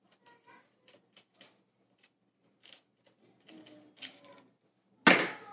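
Plastic ball-jointed legs of a flexible octopus mini tripod clicking and rattling as they are handled and a DSLR is fitted onto the mount: scattered light clicks, then one loud sudden knock about five seconds in.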